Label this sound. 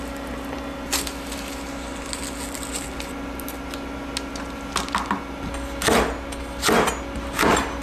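cleaver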